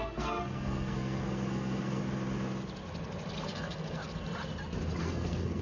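Two short honking tones, then a vehicle engine running steadily. About two and a half seconds in this gives way to a tracked over-snow vehicle driving through deep snow, its engine running under a rough, clattering noise.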